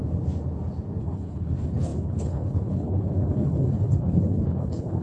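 Steady low rumble of background noise, with a few faint, sharp ticks scattered through it; no gunshot.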